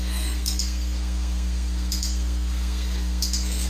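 A few faint computer mouse clicks, spread about a second or more apart, over a steady low hum.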